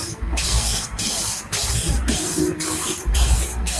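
Gravity-feed paint spray gun spraying yellow paint in short hissing bursts, about two a second, as the trigger is pulled and released.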